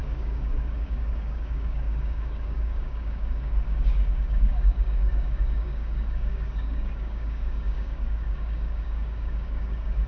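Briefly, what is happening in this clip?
Car driving in city traffic: a steady low rumble of engine and road noise.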